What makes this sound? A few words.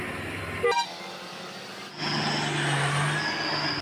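bus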